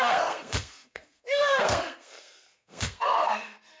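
Three high-pitched cries from a person's voice, about a second and a half apart, each with a sharp slam or smack.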